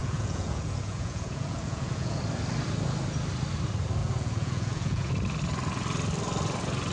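Steady low rumble with a faint hiss above it, unbroken throughout.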